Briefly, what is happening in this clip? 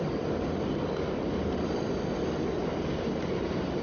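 A New York City subway car running, heard from inside: a loud, steady rumble of wheels and car body.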